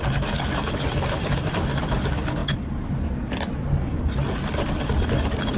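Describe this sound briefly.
Hand wire whisk beating a labneh and powdered-sugar icing in a glass bowl.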